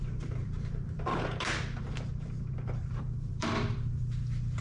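Small LED grille light being pressed into a slot in a plastic Ford Bronco grille: a few plastic knocks and clicks, the sharpest snap about three and a half seconds in as it seats.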